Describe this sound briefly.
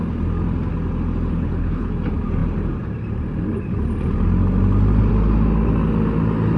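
JCB 3DX backhoe loader's diesel engine working hard, its pitch rising and falling again and again as the throttle is opened and eased. The sound drops out for a moment several times.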